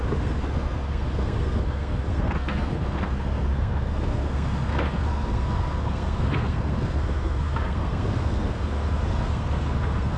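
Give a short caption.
Wind buffeting the microphone over a steady low rumble of a moving vehicle and its tyres on the road, with a few brief sharp higher sounds now and then.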